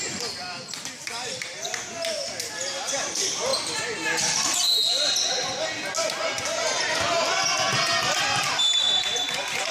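Basketball game sounds in a gym: the ball bouncing on the hardwood court under the shouts of players and spectators, echoing in the large hall. Two short, shrill high tones sound, about four and a half and eight and a half seconds in.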